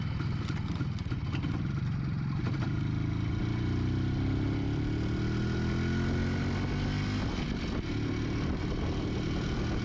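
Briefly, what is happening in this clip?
Izh Planeta 4 motorcycle's single-cylinder two-stroke engine running.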